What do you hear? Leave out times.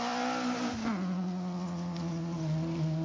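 Rally car engine running hard at high revs, its pitch dipping and climbing with lifts and gear changes.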